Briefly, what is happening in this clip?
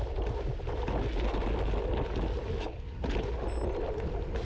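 Mountain bike riding over a rocky, muddy trail, heard through a handlebar-mounted camera.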